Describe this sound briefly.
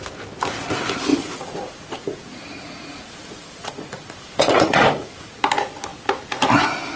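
Plastic housing of a portable fan heater being handled and fitted back together: irregular clicks, knocks and rustles.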